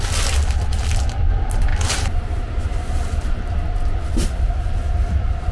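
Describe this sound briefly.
Steady low rumble of the 285-series Sunrise Izumo sleeper train running, heard from inside the compartment.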